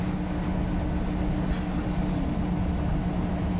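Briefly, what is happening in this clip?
Scania L94UB single-deck bus heard from inside the saloon while under way: the rear-mounted diesel engine and drivetrain give a steady low drone, mixed with road and tyre noise.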